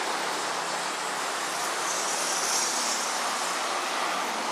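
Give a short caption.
Steady roar of city traffic mixed with the running of an elevated MRT train, with faint sliding tones in places.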